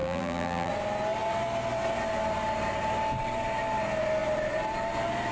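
Heavy truck's diesel engine running hard under load while towing a tanker truck out of a ditch, a steady whine over the engine rumble. A short knock about three seconds in.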